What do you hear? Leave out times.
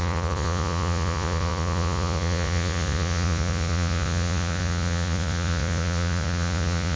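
Cummins Onan QG 6500 propane RV generator being started with its electric starter.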